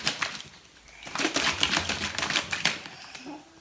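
Rapid light clicking and tapping, with a short pause about a second in.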